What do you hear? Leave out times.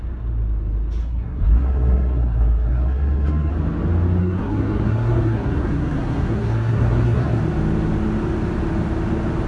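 Dennis Dart SLF bus's Euro 2 diesel engine and Allison AT545 automatic gearbox heard from inside the saloon.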